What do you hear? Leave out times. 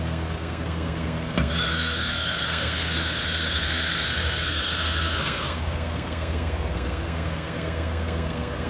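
CNC router running with a steady low hum.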